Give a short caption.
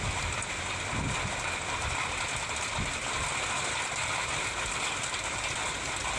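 Steady rain falling on wet pavement, parked cars and foliage: a dense, even hiss of many small drop impacts.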